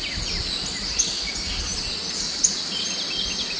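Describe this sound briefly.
Songbirds chirping and trilling, over a steady high-pitched buzz, with low rumbling gusts of wind on the microphone now and then.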